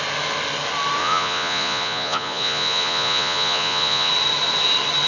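Multirotor drone hovering, its electric motors and propellers giving a steady whir with a thin high whine. A short gliding chirp comes about a second in.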